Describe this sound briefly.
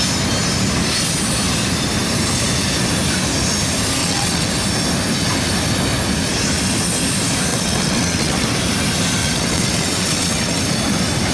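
A long ballast train of hopper wagons rolling slowly out of a rail yard: a steady rumble of wheels on the track with faint squealing from the wheels.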